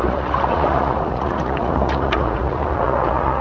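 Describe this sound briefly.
Shallow sea water washing and swirling around mussel-covered rocks, heard close up as a loud, steady rumbling churn, with a few sharp clicks.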